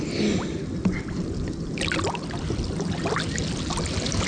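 Water sloshing and trickling with many small splashes, busier from about halfway, as someone wades through it.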